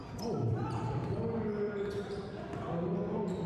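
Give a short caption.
A basketball bouncing on a hardwood gym court during play, with sharp thuds and short high squeaks, under constant voices of players and onlookers echoing in a large hall.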